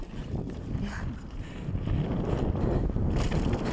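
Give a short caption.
Downhill mountain bike ridden fast over a rough dirt trail: tyres rumbling on dirt and the bike rattling and knocking over roots and bumps, with heavy wind buffeting on the action camera's microphone.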